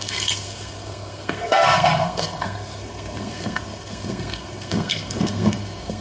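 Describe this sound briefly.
Clinks and knocks of metal against an aluminium cooking pot of simmering dal.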